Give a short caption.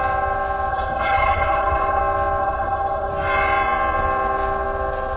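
Chimes striking the hour.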